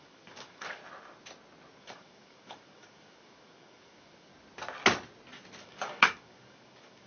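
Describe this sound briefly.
LEGO tank-robot chassis clattering against the table as they are set down and moved about.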